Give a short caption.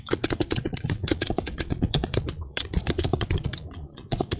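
Fast typing on a computer keyboard.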